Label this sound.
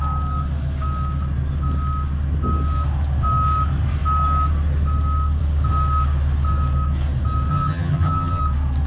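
backup alarm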